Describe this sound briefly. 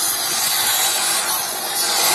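Oxy-fuel gas torch hissing steadily as its flame heats a steel bracket.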